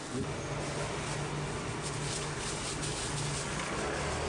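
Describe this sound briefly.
A metal spoon clinking several times against a stainless steel tray of brown-sugar filling, the clinks sharp and spread out, over a steady low hum and background noise.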